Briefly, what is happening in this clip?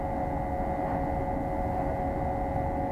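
Steady mechanical drone of running equipment: a low rumble under a constant mid-pitched hum and a faint, high steady tone.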